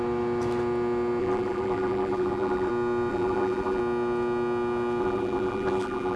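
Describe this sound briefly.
Steady electrical hum from an air-conditioner compressor and condenser fan motor energised but stalled, unable to turn because their dual run capacitor has failed and reads zero microfarads; the hum holds at an even level while the motors draw a high locked-rotor current.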